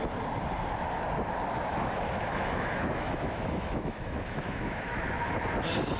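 Road traffic on a multi-lane highway: steady tire and engine noise of passing cars over a heavy low rumble, with a car passing close about five and a half seconds in.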